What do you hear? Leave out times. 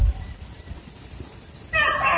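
Dogs barking over and over, several voices overlapping at times.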